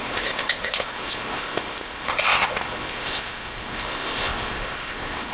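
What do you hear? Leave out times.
Firewood burning in a campfire grill: a steady hiss with scattered crackles and a few sharp pops.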